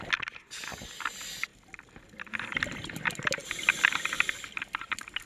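Underwater scuba sounds picked up through a camera housing: a burst of exhaled regulator bubbles about half a second in, then another exhale around three to four seconds in, mixed with a run of sharp crackling clicks, the crackling the diver takes for fish feeding.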